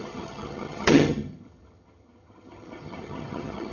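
A giant latex balloon, blown up by mouth inside a T-shirt until overinflated, bursts with a single loud bang about a second in.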